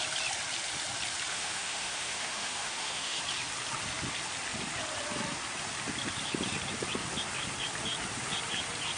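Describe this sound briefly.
Fountain jets splashing steadily into a basin, an even hiss of falling water.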